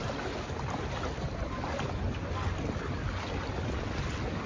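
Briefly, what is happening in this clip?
Small lake waves lapping at a sandy shoreline, a steady wash of water, with light wind on the microphone.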